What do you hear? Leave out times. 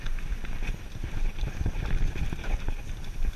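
Mountain bike riding over rocky dirt singletrack: a continuous rumble of the tyres and suspension, broken by frequent sharp knocks and rattles as the wheels hit stones, with wind on the microphone.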